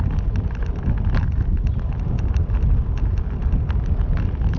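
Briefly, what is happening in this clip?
Wind rumbling on a handlebar-mounted camera's microphone as a road bike rolls along pavement, with steady tyre noise and frequent small clicks and knocks from the ride.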